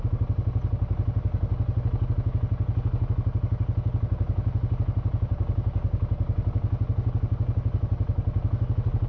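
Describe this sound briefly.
Honda FourTrax Foreman ATV's single-cylinder engine idling steadily, with an even low pulsing.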